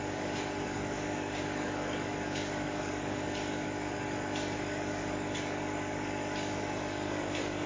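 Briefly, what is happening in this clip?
A steady mechanical hum with several fixed tones and faint regular ticks, unchanging throughout.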